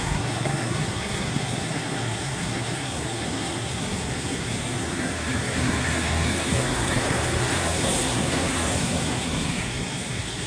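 Road traffic noise: motor vehicles passing on the road, with a steady low hum that swells for a few seconds midway as a motorbike goes by.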